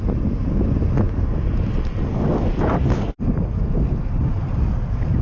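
Heavy wind buffeting the microphone of a camera riding on a moving bicycle: a steady low rumble that cuts out for an instant just under three and a half seconds in.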